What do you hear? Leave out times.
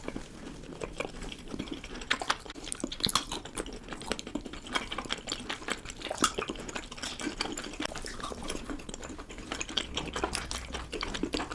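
Close-miked eating of chocolate cake and chocolate ice cream desserts, sped up to double speed: chewing and mouth sounds in a dense run of quick clicks.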